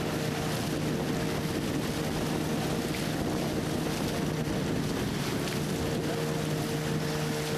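A longboat's engine running at a steady speed, with water rushing past the hull and wind noise on the microphone.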